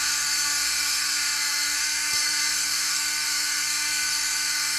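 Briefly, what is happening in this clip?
Tekin Gen 2 21.5 brushless motor spinning unloaded on a motor analyzer during a timing test, its can timing set to 10 degrees: a steady, high-pitched whine made of several fixed tones.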